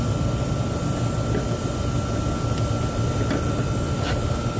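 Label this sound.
mounting hardware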